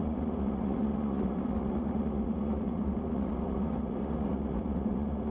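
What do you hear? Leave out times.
Engine-room noise of diesel engines running: a loud, steady drone with a strong low hum and an even pulsing beat, unchanging throughout.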